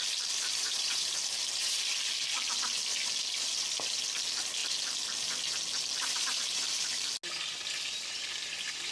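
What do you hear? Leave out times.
Pieces of fish sizzling steadily as they deep-fry in hot oil in a wok.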